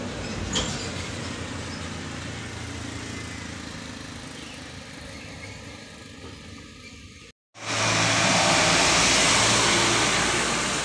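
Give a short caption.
Trucks' engines running as they pass along the road, heard as road traffic in three short stretches with two brief silent breaks from edits.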